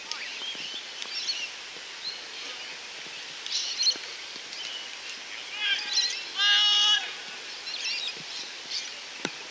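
Birds chirping and twittering outdoors, with a louder, drawn-out call of steady pitch about six and a half seconds in and a single sharp thud near the end.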